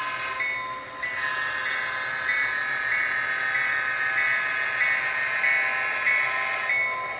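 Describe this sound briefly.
The SoundTraxx Tsunami sound decoder in an HO scale GP7 model locomotive plays diesel sounds through the model's small onboard speaker.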